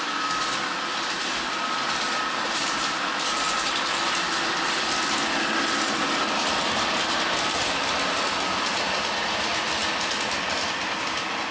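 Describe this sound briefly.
Large-scale model train running on its track: motor whine and wheels rolling over the rails.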